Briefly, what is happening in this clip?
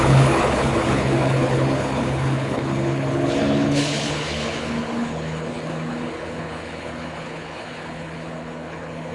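Class 168 diesel multiple unit pulling away.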